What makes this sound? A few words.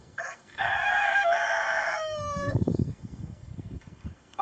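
rooster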